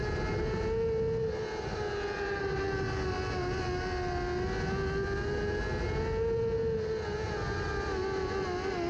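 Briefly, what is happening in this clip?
Winged 600cc micro sprint car's motorcycle engine running at high revs, heard from the cockpit.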